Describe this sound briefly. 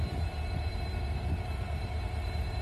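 EMD two-stroke diesel engines of WDG-4 and WDG-4D freight locomotives idling.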